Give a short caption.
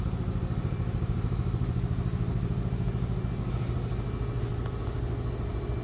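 Engine of an antique car idling steadily, with a low, even drone.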